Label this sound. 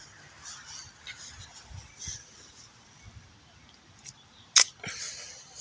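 toy golf club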